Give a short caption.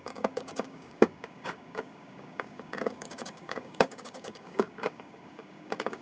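Small hard parts being handled while a power cord is fitted with a new plug.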